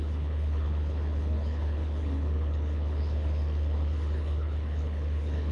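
Steady low rumble and hum inside an LHB passenger coach of an Indian Railways express train, unbroken and even in level.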